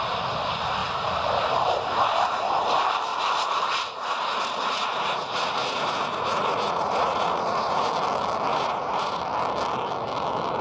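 Mitsubishi F-2B fighter's General Electric F110 turbofan at takeoff power as the jet lifts off and climbs away. The engine gives a loud, steady jet roar with a ragged crackle through it.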